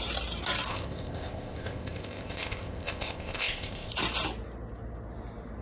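Aluminium foil crinkling in sharp crackly bursts as it is peeled off a plastic water bottle, stopping about four seconds in.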